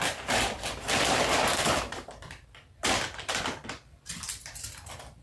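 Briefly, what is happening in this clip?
A brown paper takeaway bag being handled and folded, rustling and crinkling.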